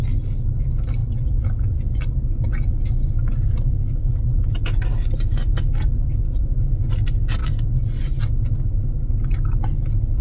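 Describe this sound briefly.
Close-miked chewing and mouth sounds of a man eating stir-fried shrimp, vegetables and noodles, with many small wet clicks scattered through, over a steady low hum.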